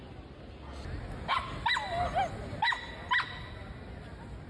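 A small black-and-white terrier-type dog yapping shrilly: four short, high barks in two pairs, starting about one and a half seconds in.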